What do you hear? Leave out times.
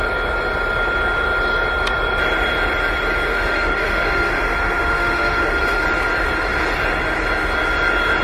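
Diesel-electric freight locomotives running at idle: a steady engine rumble with a high whine held over it, as one locomotive is eased slowly up to couple to another.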